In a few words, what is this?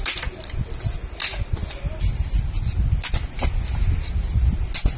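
twigs snapping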